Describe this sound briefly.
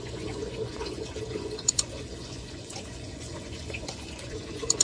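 A large aluminium pot of soup at a rolling boil, bubbling steadily.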